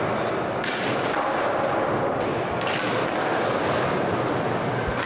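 Skateboard wheels rolling on a smooth concrete floor, broken by several sharp clacks of the board striking the floor as tricks are popped and landed.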